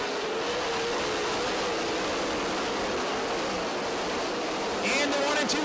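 A pack of 410 winged sprint cars' V8 engines running hard on the dirt oval, a dense, steady engine din with one wavering engine note, as the field comes back to green.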